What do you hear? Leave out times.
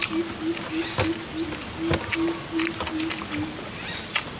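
Eating by hand: chewing, lip smacks and short clicks of fingers picking food off a metal tray.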